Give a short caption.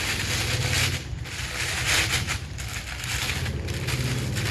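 Plastic packaging and bubble wrap crinkling and rustling in irregular handfuls as items are unwrapped, over a steady low drone.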